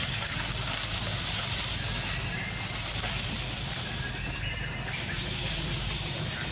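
Outdoor ambience: a steady low rumble and hiss, with faint crackles early on and a few faint short high tones about halfway through.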